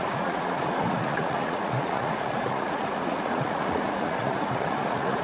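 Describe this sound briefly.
Small river rapids rushing steadily, an even wash of running water without a break.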